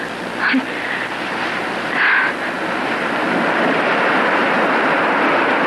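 A steady rushing, wind-like whoosh from a television soundtrack, swelling in about three seconds in and then holding level.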